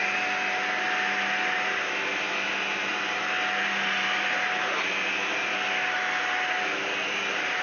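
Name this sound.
vacuum cleaner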